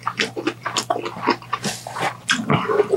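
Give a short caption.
Close-miked eating of chow mein noodles and chicken: irregular wet chewing and biting sounds with some crunch, over a faint steady electrical hum.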